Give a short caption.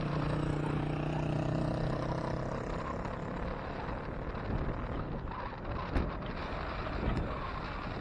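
Wind rushing over an action camera's microphone on a bicycle moving at road speed.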